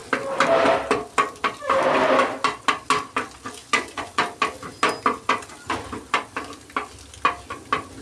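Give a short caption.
Metal spatula scraping, chopping and tapping on a hot tawa griddle in rapid, repeated strokes as scrambled egg bhurji is stirred, over a steady sizzle of the eggs frying.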